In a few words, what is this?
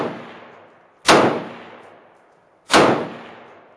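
rifle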